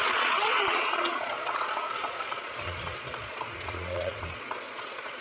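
Audience applauding, loudest at the start and slowly fading.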